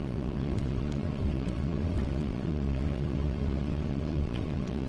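Cabin noise inside a Boeing 737-700 taxiing onto the runway: a steady low rumble from its CFM56-7 jet engines and the wheels rolling over the pavement, with a few faint ticks.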